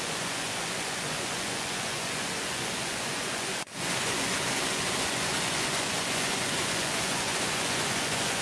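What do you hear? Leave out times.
Steady rush of a waterfall, an even hiss of falling water.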